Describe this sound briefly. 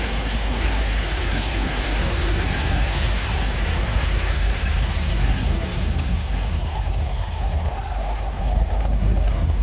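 1972 Chevrolet Corvette's original 350 V8 running through dual exhaust.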